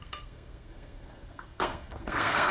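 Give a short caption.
Allen key turning the adjustment screws in the Incra Miter Express sled's miter bar, to take the slop out of its fit in the table saw's miter slot. Spells of rapid small clicks and scraping, with quiet pauses between as the key moves from screw to screw.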